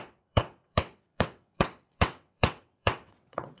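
A hand-held stone hammer striking a bronze axe blank laid on a stone anvil: eight even knocks, about two and a half a second, stopping a little after three seconds in. The blows forge a cast bronze bar toward an early Bronze Age axe shape.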